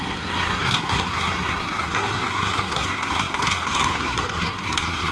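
Sonalika tractor's diesel engine running steadily with a low, even drone.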